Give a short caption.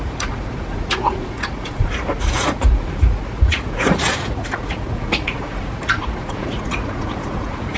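Close-mouthed chewing and wet lip smacks of a person eating shrimp and rice by hand: irregular short clicks.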